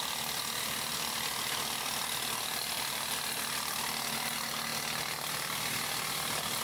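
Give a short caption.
Tractor engine driving a Woodland Mills TF68 PRO PTO-driven wood chipper. It starts as an evenly pitched engine drone.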